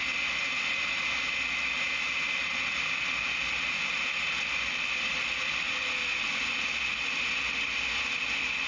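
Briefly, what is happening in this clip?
Turbine engine of a CompARF Flash RC jet in flight, heard from on board the airframe: a steady high-pitched whine over constant wind rush.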